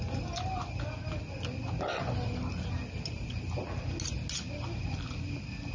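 A person eating: quiet chewing and mouth sounds, with a short louder sound about two seconds in and two sharp clicks of a steel fork and spoon against a plastic tray about four seconds in.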